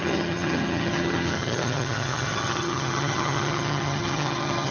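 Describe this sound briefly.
Farm tractor engine pulling a weight-transfer sled under heavy load.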